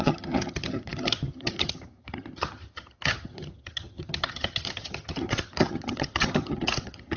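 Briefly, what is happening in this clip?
Clear plastic shrink wrap being torn and crinkled off a card case's retail box.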